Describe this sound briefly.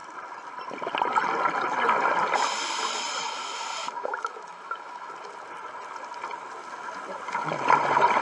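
Scuba diver breathing through a regulator underwater.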